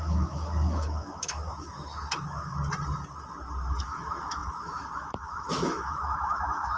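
Scattered light metallic clicks and ticks as bolts and fittings on a fuel filter housing are handled by hand, over a steady background hum.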